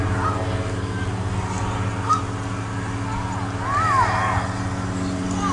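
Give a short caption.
Distant powered paraglider's engine droning steadily and faintly.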